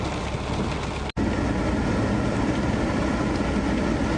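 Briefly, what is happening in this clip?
Steady rain falling during a thunderstorm.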